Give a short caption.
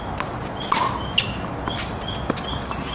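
Tennis ball struck by a racket and bouncing on a hard court during a baseline rally: sharp pops.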